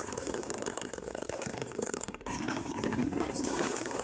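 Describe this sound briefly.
Plastic salad spinner spinning with an unbalanced basket: a fast, continuous rattle that surges into louder bangs several times as the spinner jumps.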